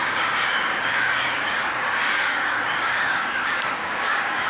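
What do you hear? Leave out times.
A large flock of crows cawing, many birds calling over one another in a steady, unbroken din.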